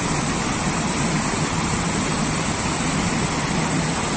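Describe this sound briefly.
Gorge stream water spilling over low concrete weir steps: a steady rushing splash.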